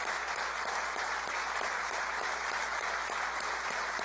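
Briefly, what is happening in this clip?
A large crowd applauding at length.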